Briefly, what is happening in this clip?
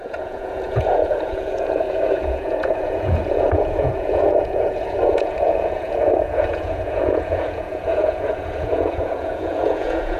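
Pool water splashing at the surface.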